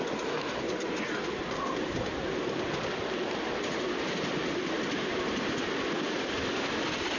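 Miniature railway train under way with passengers aboard: a steady running rumble from the miniature BR class 37 locomotive and its carriages, with light, irregular ticking of the wheels on the track.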